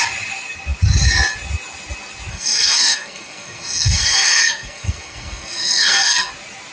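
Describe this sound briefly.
Small skew chisel cutting a spinning wooden spindle on a lathe.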